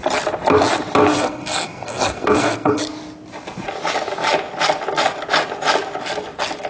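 Hand ratchet wrench clicking in quick, uneven runs as a socket backs bolts out of a Yamaha F225 outboard's upper casing.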